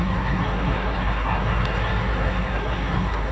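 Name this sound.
diesel locomotive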